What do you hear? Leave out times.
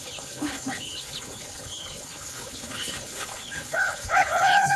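Domestic chickens.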